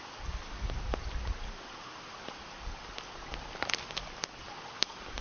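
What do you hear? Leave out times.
Irregular sharp crackles and ticks, typical of a wood campfire burning, over a soft outdoor background.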